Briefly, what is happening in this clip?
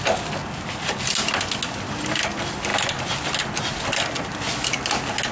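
Hand ratchet wrench clicking in short, irregular runs as the bolts of a Dodge Neon's engine-transmission anchor mount are worked.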